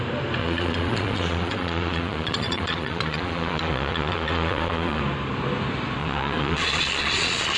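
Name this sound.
engine, metal parts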